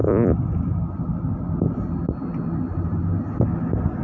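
Minibus cabin on the move: a steady engine and road hum with a few sharp rattles and knocks from the body. It is preceded by less than a second of loud roadside traffic noise that cuts off abruptly.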